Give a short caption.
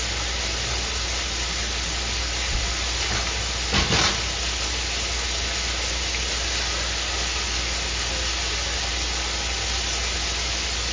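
Steady low hiss with a few light knocks.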